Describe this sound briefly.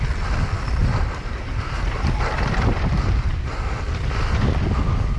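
Heavy wind buffeting on an action camera's microphone during a fast mountain-bike descent of a dusty dirt trail, a steady low rumble, with scattered short knocks and rattles from the tyres and bike over the bumps.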